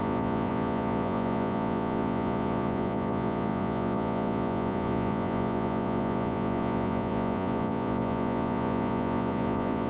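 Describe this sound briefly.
Honda CB500X's parallel-twin engine running at a steady cruise, with wind rush on the helmet-mounted camera's microphone.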